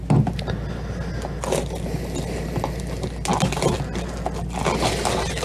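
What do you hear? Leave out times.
Clear plastic shrink-wrap being torn and crumpled off a sealed hobby box of baseball cards: scattered crinkling rips.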